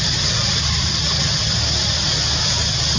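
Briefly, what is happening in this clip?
Forest insects droning in a steady, high-pitched whine, over a low rumble.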